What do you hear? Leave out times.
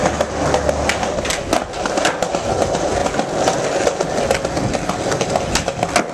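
Skateboard wheels rolling over concrete, broken by many sharp clacks of boards popping, striking and landing.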